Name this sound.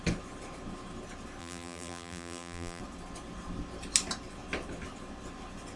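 clicks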